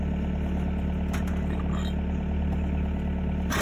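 Excavator's diesel engine idling steadily, with a single sharp metallic clank near the end.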